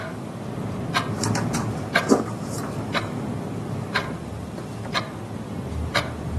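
Clock ticking faintly and steadily, about once a second, with a few lighter clicks in between.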